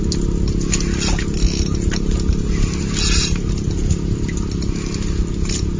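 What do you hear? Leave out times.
Spinning reel being cranked against a fish on a hard-bent jigging rod, giving scattered light clicks and scrapes over a low steady rumble.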